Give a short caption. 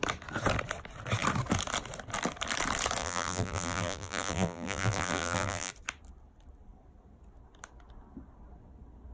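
Plastic candy wrappers crinkling and rustling as packets are handled in a cardboard box, in three spells with a few light clicks between.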